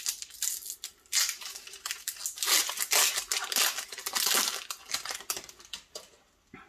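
Shiny foil wrapper of an Upper Deck Series 2 hockey card pack being torn open and crinkled: a run of sharp crackling rips and crumples, loudest in the middle, dying away about five and a half seconds in.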